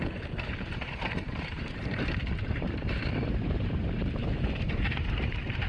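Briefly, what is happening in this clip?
Wind buffeting the microphone of a mountain bike's handlebar camera while the bike rolls over a rough dirt and stone track, with tyres crunching and the bike rattling in many small clicks.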